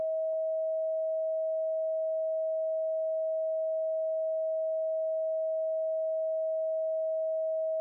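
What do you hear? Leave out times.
A steady 639 Hz pure sine tone, unchanging in pitch and level.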